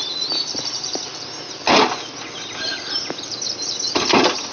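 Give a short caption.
Digging in hard, stony ground: a hoe chopping into rocky soil and stones knocking together, heard as a handful of sharp hits at irregular gaps.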